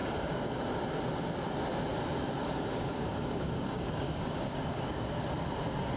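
Hot-air balloon's propane burner firing in one long blast, a loud steady roar.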